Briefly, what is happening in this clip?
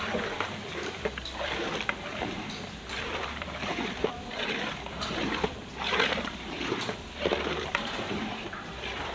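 Liquid sloshing and splashing in a large pot of mutton being cooked, with frequent clicks and knocks throughout. Voices talk in the background.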